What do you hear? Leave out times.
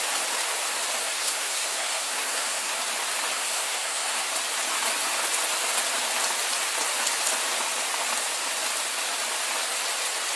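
Heavy rain falling steadily: an even, unbroken hiss with the small ticks of individual drops hitting.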